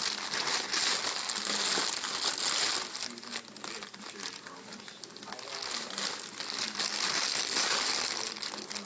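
Thin clear plastic bag crinkling and rustling as a cat paws and rolls against it, with two spells of loud crinkling, about a second in and again near the end, and quieter rustling between.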